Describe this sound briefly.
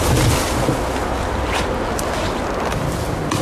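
A machete chopping through pine branches: sharp, irregular chops, some in quick runs of two to four, with the rustle of branches and needles being pulled aside in between.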